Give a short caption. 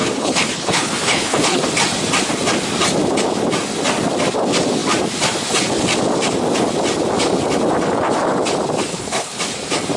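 Steam-hauled heritage train running at speed, heard from a carriage window: a steady rumble and rush of running noise, with wheels clicking over the rail joints and pointwork throughout.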